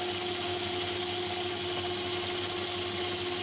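Metal lathe running steadily with its chuck spinning: an even motor hum with a faint high whine.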